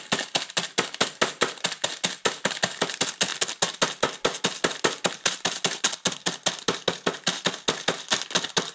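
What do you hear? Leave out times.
Hammer rapidly pounding a plastic packet of Chips Ahoy cookies on a countertop to crush them into crumbs.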